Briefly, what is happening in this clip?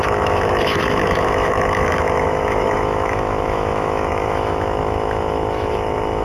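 A motor engine running steadily.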